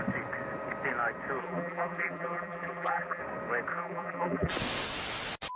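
Radio chatter: thin, narrow-band voices with no clear words over hiss, with a faint steady tone under them. Near the end comes about a second of loud white-noise static, like a tuned-out TV, which cuts off suddenly.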